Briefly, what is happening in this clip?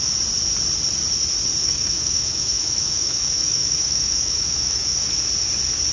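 Steady, high-pitched late-summer insect chorus from the woods, one unbroken trill.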